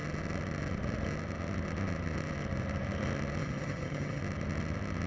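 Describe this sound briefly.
Blade 350 QX3 quadcopter's four electric motors and propellers buzzing in flight, recorded by the onboard camera. The pitch rises and falls as the throttle changes.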